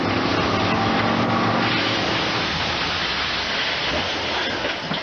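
A pickup truck's engine revving hard as the truck lunges forward, under a loud, continuous noisy rush that starts abruptly and fades a little near the end.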